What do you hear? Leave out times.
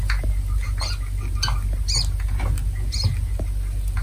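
Caged budgerigars chirping.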